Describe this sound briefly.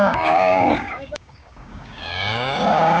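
Cattle mooing.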